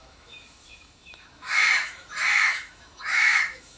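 A bird giving three loud, harsh calls in quick succession, each about half a second long and a little under a second apart.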